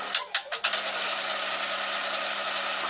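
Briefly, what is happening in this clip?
A few sharp clicks at the controls.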